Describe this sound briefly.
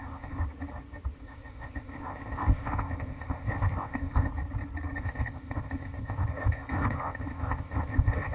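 Wind buffeting a GoPro's microphone as it hangs from a kite aerial photography rig: a gusting low rumble that swells and fades, with a fast crackling rattle over it.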